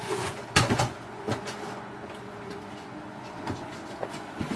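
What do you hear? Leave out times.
A few soft knocks over a faint steady hum.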